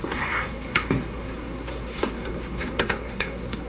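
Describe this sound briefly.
Tarot cards being dealt from the deck and laid down one by one on a cloth-covered table: scattered light taps and clicks, some with a brief sliding swish, over a faint steady hum.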